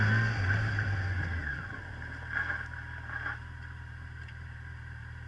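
Motorcycle engine pulling and rising in pitch under wind noise on the microphone, then slowing down and settling to a steady idle. Two brief louder noises come about two and a half and three and a half seconds in.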